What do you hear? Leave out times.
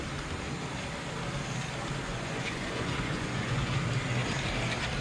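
Electric model train running steadily round the layout, heard close up from a camera riding on one of its wagons: an even rumble of small wheels on the rails with a steady low motor hum.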